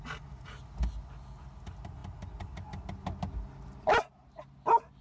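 A dog in a car barks twice, about four and five seconds in. The second bark is the louder, over a steady low car hum, with scattered light ticks before the barks.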